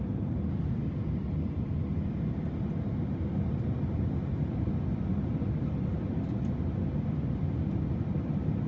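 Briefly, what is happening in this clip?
Steady low rumble inside the cabin of an Airbus A350 in flight. It is the drone of its Rolls-Royce Trent XWB jet engines mixed with the rush of air along the fuselage.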